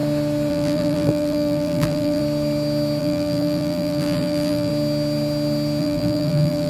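A steady low hum of a few held tones, a little stronger from about six seconds in.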